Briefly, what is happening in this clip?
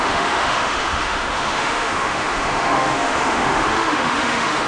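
Steady rumble of an approaching Amtrak electric locomotive mixed with road traffic.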